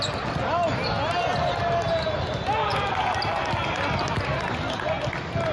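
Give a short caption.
Volleyball play in a large echoing hall: sharp smacks of volleyballs being hit and bouncing on the court floor, with players and spectators shouting in bursts and a few short referee whistle blasts.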